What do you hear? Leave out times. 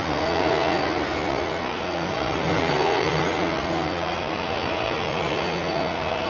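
Hart Pet Grade upright vacuum cleaner running as it is pushed over an area rug: a steady motor rush with a thin steady whine.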